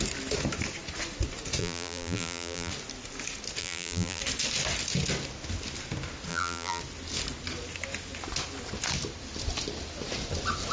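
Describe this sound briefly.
Labrador puppies scrabbling and clambering against the side of their whelping box: irregular claw scratches and small thumps.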